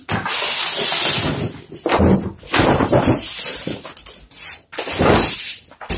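Rustling and crackling of a printed plastic banner being pulled down off a wall and handled, with a sharp thump about two seconds in.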